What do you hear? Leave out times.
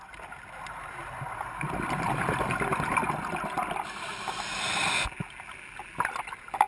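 Scuba diver breathing through a regulator underwater: a short hiss of inhalation.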